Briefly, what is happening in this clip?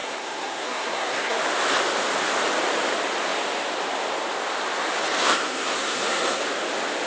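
Ocean surf breaking and washing up a sandy beach.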